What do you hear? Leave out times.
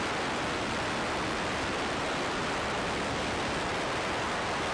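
Steady rush of airflow over an externally mounted GoPro on a Diamond DA20 light aircraft in cruise flight, at an even level, with a faint low drone underneath.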